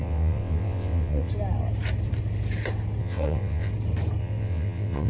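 An engine idling steadily with an unbroken low hum. A single sharp click comes about halfway through.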